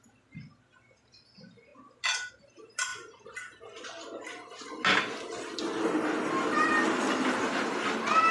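A fork clinks a few times against a ceramic plate. About halfway through comes a sudden knock, then a steady hiss, and over it a few short rising-and-falling animal calls near the end.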